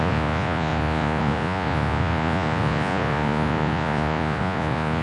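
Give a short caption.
Steady diesel engine noise from heavy construction machinery (excavators and dump trucks) at work, with a few faint knocks.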